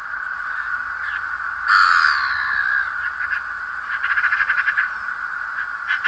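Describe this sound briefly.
Animal calls outdoors.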